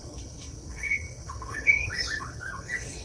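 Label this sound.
budgerigar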